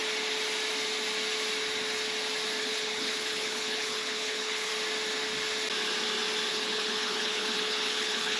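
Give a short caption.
Electric paint sprayer running steadily: the hose-fed air unit drones with a constant hum, and air and paint hiss from the gun as the tractor is sprayed.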